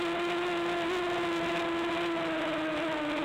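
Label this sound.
RC aircraft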